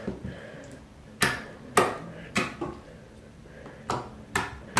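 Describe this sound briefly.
Fingertip poking a runny clear slime, each poke making a sharp wet click as the slime lets go of the finger.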